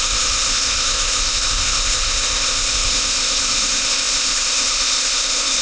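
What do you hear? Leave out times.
A steady hiss.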